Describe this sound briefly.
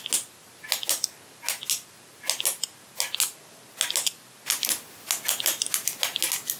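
Retractable pens clicked over and over by their push-buttons.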